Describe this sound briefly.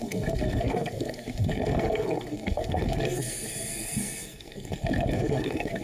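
A scuba diver's breathing heard underwater: surging, rumbling rushes of exhaled bubbles.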